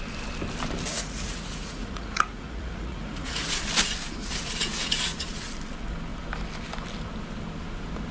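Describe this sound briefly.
Plastic packaging crinkling and rustling in irregular bursts as a hand mixer is unwrapped from its plastic bags and box, over a steady low hum.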